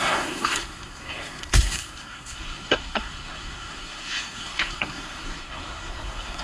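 Rocks being dropped into a dug hole to fill it. A short rustling scrape comes first, then one heavy thunk just under one and a half seconds in, then a few lighter clacks of smaller stones.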